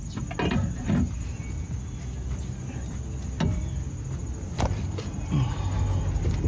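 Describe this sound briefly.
Irregular metal clunks and knocks as a new lower control arm is worked up into its mounts under a Toyota Camry.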